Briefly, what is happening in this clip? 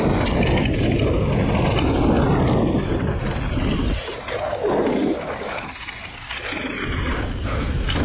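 Mountain bike descending a dirt trail, heard from a bike-mounted or helmet camera: continuous wind rush over the microphone with the tyres rumbling on dirt and the bike rattling.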